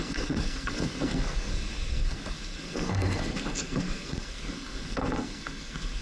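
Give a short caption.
Plastic clicks and knocks of a multi-cup suction camera mount being worked loose by hand, its release levers flipped and the cups rocked against the car's body. There are a handful of separate clacks.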